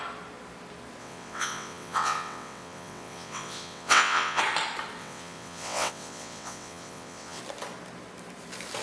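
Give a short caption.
Sharp clinks of a metal cup and small glass bowls knocking against each other and the countertop, about half a dozen scattered through, as boiled purple cabbage liquid is poured into the bowls.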